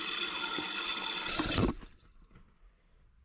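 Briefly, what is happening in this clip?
Knocks and clatter of things being handled in a small room.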